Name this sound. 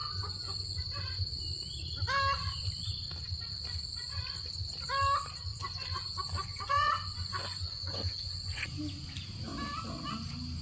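chicken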